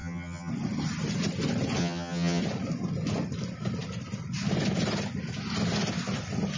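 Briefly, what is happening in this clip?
Engine of a moving vehicle running steadily, with wind and road noise, heard from aboard the vehicle.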